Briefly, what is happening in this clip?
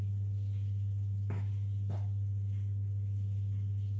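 Wooden spoon knocking and scraping against a metal saucepan while stirring mince.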